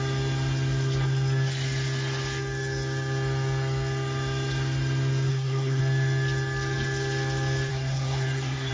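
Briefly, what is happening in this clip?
XYZ560 CNC mill's spindle driving a 12 mm three-flute end mill at 8,000 rpm through 6061 aluminium in a deep side cut (19.5 mm depth, 2 mm stepover): a loud, steady cutting tone over a strong hum.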